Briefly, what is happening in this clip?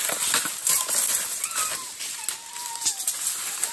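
A hand trigger spray bottle squirting herbicide onto freshly cut stems, with clicks and leaf rustling from the work.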